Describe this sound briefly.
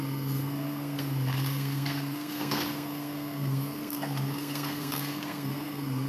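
Hitachi Zaxis hydraulic excavator's diesel engine running steadily as the machine works, its pitch wavering slightly under load. Sharp knocks come at intervals.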